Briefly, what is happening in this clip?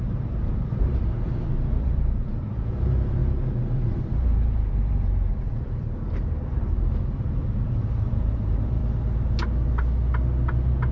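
Mercedes-Benz Actros truck's diesel engine running with a steady low rumble, heard from inside the cab.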